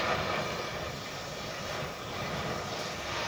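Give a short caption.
Oxy-fuel cutting torch flame running with a steady hiss as it heats a quarter-inch round steel bar for bending.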